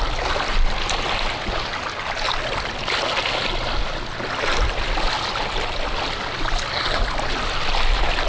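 Shallow river current flowing and rippling steadily around the wading angler, with a low rumble underneath and a few faint ticks.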